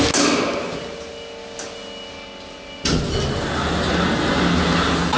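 Elevator setting off: a sharp click about a third of a second in, then quiet for a few seconds. About halfway through, the drive cuts in with a sudden steady low hum as the car begins to travel, and there is another knock near the end.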